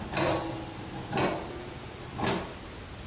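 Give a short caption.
Toy piano tapped with a small stick inside its open case.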